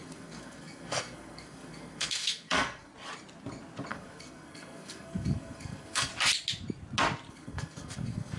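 Sharp clicks and knocks from a white wardrobe door being pushed shut and handled, a few single and some in quick pairs.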